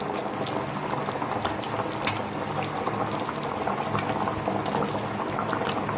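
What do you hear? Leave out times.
Egg curry gravy boiling in a metal pan: steady bubbling with many small pops throughout.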